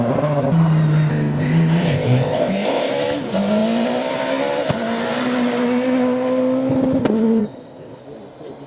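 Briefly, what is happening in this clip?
Rally cars racing on a gravel stage, engines revving hard with the pitch falling and climbing again several times as the drivers lift off and accelerate through the gears, over the hiss of tyres and gravel.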